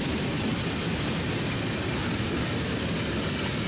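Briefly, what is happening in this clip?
Norfolk Southern diesel freight train going by.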